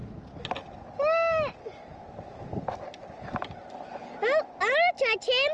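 A child's high voice calling out without words: one drawn-out rising-and-falling call about a second in, then a quick run of short rising calls near the end.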